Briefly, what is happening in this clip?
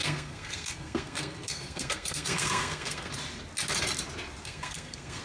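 Wheelbarrow parts and hand tools being handled: irregular clinks, knocks and short clattering runs as pieces are fitted together.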